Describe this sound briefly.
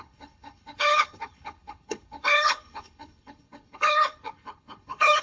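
Chicken clucking.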